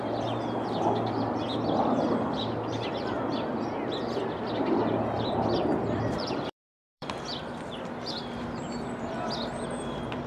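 Small birds chirping many times over a steady outdoor background hum. The sound cuts out for about half a second about six and a half seconds in.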